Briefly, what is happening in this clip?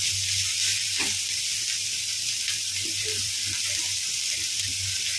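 Chopped onions, garlic, ginger and green chillies sizzling in oil in a kadhai while a steel spatula stirs them, scraping and knocking against the pan.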